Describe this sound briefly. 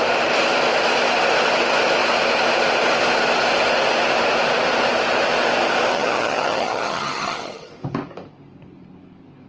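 Handheld hot-air blower running steadily, heating the MacBook Air display to soften its adhesive.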